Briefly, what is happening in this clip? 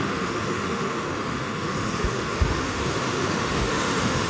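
Caspian Sea surf washing up a sandy beach: a steady rushing wash of small waves, starting abruptly after a moment of silence.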